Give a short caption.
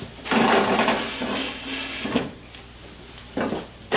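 A homemade forge's lever-operated steel door is worked by hand.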